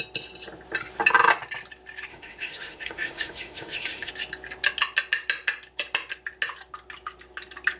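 Two raw eggs being beaten with a metal fork in a ceramic plate: the fork clicks and scrapes against the plate in quick strokes that become faster and more regular about halfway through.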